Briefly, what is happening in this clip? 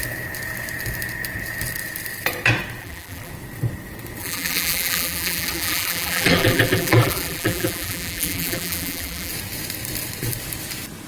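Egg mixture sizzling in a rectangular egg pan as a rolled omelette is turned and rolled up with a silicone spatula.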